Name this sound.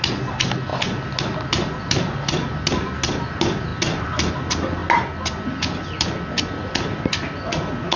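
mortar and pestle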